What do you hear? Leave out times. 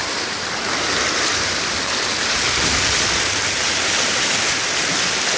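A river in flood after heavy rain, rushing past in a steady dense sound of moving water that swells and eases, with rain falling on an umbrella.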